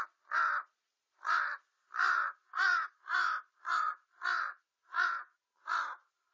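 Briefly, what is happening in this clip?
Large-billed crow cawing.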